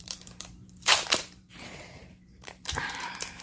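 Foil booster pack wrapper crinkling and being torn open in short irregular bursts, with a quieter lull in the middle.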